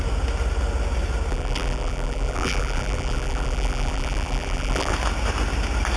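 Wind buffeting the microphone, a steady low rumble, with a few short sharp cracks over it.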